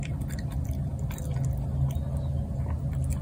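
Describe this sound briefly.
A tabby cat eating wet cat food from a plate: quick, steady smacking and chewing clicks, over a low steady hum.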